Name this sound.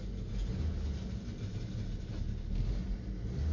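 pickup truck engine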